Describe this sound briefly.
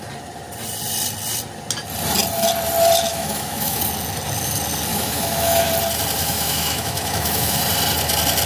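Wood lathe running while a hand chisel cuts and scrapes a spinning wooden pot blank, giving a steady scraping hiss of wood being turned.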